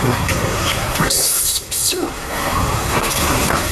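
Macaques calling with short arched and rising squeaks and coos, with a harsh noisy burst about one and a half seconds in. A few sharp ticks near the end come from the monkeys scampering on dry leaf litter.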